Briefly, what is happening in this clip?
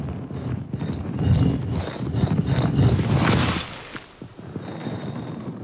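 Stone grinding and clattering as a staircase slides out of a giant stone pharaoh statue's mouth.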